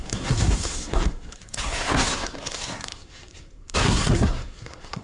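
Cardboard bike shipping box being opened and the packed bike handled inside it: cardboard flaps and packing rustling and crinkling in a few irregular bursts, the loudest about three and a half seconds in.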